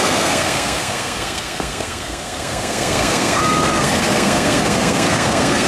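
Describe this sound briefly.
Ocean surf breaking and whitewater rushing onto the shore.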